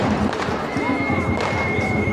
Soundscapes > Urban
Manifestation in Brussels / Siamo tutti antifascisti
13 th of February 2025, Brussels : national manifestation / demonstration for public services and purchasing power 13 février 2025, Bruxelles : manifestation / grève nationale pour les services publics et le pouvoir d'achat Recorded with Microphone = Sanken CMS-50 (MS) decoded in STEREO Recorder = Sound Devices MixPre 3 I REF = 25_02_13_13_04
streets, voices, demonstration